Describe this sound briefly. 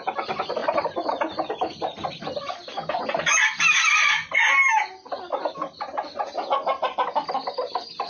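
A flock of chickens clucking together in a dense chatter.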